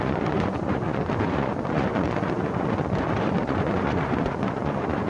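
Wind buffeting the microphone at the open door of a passenger train coach running at speed, over the steady rumble of the train on the rails.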